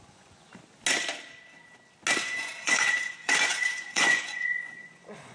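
A baseball bat strikes straight down on a crumpled metal object on the ground five times. There is one hit about half a second in, then four quick hits about two-thirds of a second apart. Each hit clangs, and a high metallic ring hangs on after the blows before fading.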